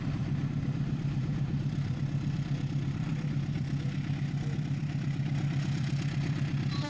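Diesel-electric locomotive engine running steadily under load as it hauls a train past, a deep hum with a fast even throb. Near the end its horn starts to sound, a held, multi-note blast.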